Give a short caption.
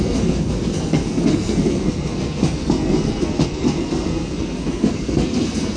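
Two coupled NAT (Z 50000 Francilien) electric multiple units passing at close range. The wheels click over rail joints above a low rumble, with a few high whines falling in pitch.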